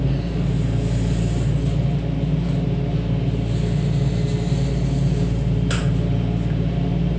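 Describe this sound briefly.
Steady low hum, with the faint scratching of a pencil drawing on paper.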